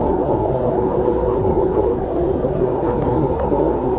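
Steady, muffled snowstorm wind: an even low rushing noise with no gusts or changes.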